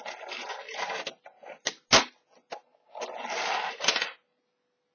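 Fingerboard rolling with a gritty rattle of its small wheels on a hard surface, broken by sharp clacks of the deck striking down in jumps and landings, the loudest about one and a half seconds in. A second roll follows near the middle and ends in a clack.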